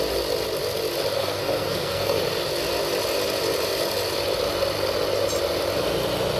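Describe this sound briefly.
Electric drill motor running steadily with a high hum, its small bit boring rivet holes through wooden knife-handle scales.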